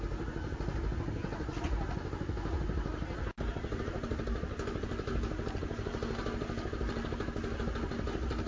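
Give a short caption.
Steady busy-street ambience.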